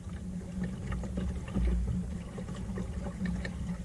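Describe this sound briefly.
Water rushing and splashing along the hull of a small wooden sailing dinghy under way, with wind buffeting the microphone in a gusting low rumble. Scattered knocks and clicks from the boat and its lines come through it.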